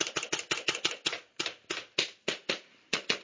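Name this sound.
paintball marker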